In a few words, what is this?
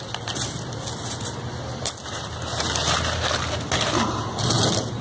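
pebbles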